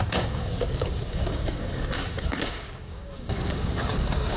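Skateboard rolling on concrete pavement, with several sharp clacks of the board striking the ground; the loudest come about two and a half seconds in.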